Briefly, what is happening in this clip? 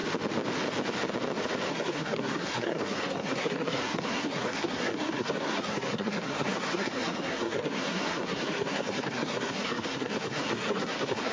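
Fireworks finale: a dense, continuous barrage of shell bursts and crackling stars, the reports so close together that they merge into one steady wall of noise.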